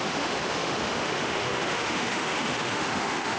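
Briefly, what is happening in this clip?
Stream water rushing steadily over rocks in a small cascade.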